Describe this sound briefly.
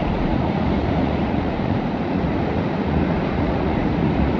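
Sea surf washing onto a beach, a steady rushing wash, mixed with wind buffeting the microphone.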